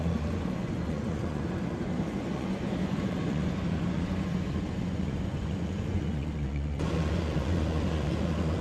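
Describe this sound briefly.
Rice combine harvester's diesel engine running steadily.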